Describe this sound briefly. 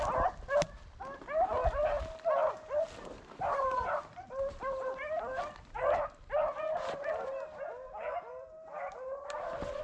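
A pack of rabbit hounds in full cry, many baying and yelping voices overlapping as they run a freshly jumped rabbit on its scent.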